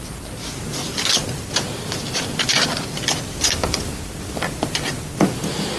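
A calico cat squirming and rolling on a fabric chair cushion: faint, irregular scratches and rustles of claws and fur on cloth, a few of them sharper ticks.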